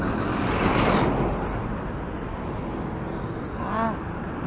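Traffic noise, loudest in the first second as a lorry passes close by. About four seconds in, a cyclist gives a short cry of alarm as his cleats fail to unclip from the pedals.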